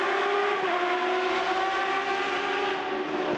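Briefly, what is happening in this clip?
A racing car engine running at high revs, its pitch drifting slowly up and down. It starts and cuts off abruptly.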